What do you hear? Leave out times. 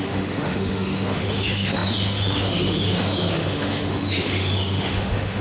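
Birds chirping.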